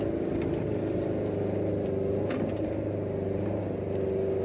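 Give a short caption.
Suzuki Jimny's engine heard from inside the cabin, pulling steadily under load up a steep dirt climb.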